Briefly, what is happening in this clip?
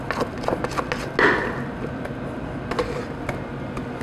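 Spatula scraping thick cake batter out of a glass mixing bowl onto a sheet pan: a scattered series of sharp taps and knocks as it strikes the bowl.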